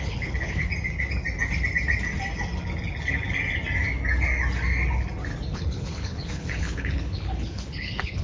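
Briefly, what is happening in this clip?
An insect chirring in buzzing trills at one high, even pitch.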